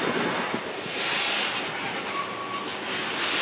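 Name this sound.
freight train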